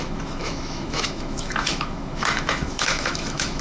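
Chewing a bite of Van Holten's Tapatio pickle, with a series of short, irregular crunches starting about a second in.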